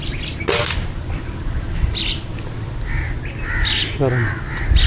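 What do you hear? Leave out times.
Birds calling and chirping in the trees.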